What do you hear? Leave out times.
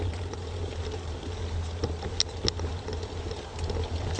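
Mountain bike ridden over gravel and dirt trail, heard through an action camera's microphone: a steady low rumble of wind and tyre noise with scattered rattles and knocks from the bike.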